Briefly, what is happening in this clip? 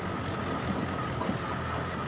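A toy vehicle's small electric motor and gears whirring steadily.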